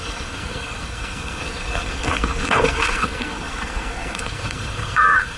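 Two short crow caws near the end over quiet outdoor background, with a single sharp click about halfway through.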